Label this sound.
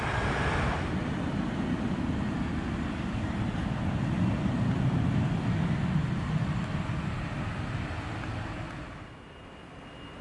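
jet airliner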